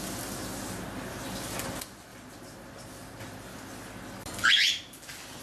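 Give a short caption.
Cockatiel giving two short calls.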